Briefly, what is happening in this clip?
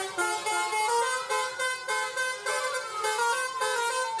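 Bus telolet horn, a multi-trumpet air horn, playing a fast tune of stepped notes that switch rapidly on and off.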